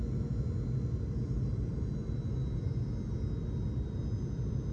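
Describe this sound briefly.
Steady cabin noise inside a Boeing 717-200 airliner on approach: a loud, even rumble of airflow and the rear-mounted Rolls-Royce BR715 turbofans, with a faint high whine above it.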